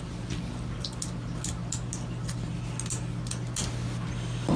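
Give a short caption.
Plastic LEGO bricks clicking and clattering as they are picked up, pressed together and set down on a table: irregular sharp clicks.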